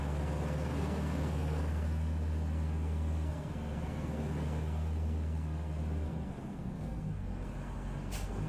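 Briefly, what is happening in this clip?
The diesel auxiliary engine of a Van Hool AG300T trolleybus running while the bus drives, heard from inside the passenger cabin.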